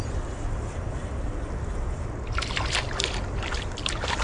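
Wind rumbling on the microphone. From about halfway in come several irregular splashes as a hooked white bass thrashes at the water's surface while it is reeled in.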